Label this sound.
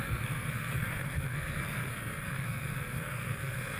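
wind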